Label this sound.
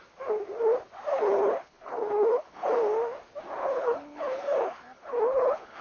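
singing sand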